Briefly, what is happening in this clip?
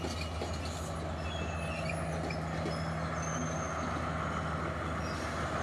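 Sri Lanka Railways Class S diesel multiple unit running slowly into the platform, its diesel engine giving a steady low drone.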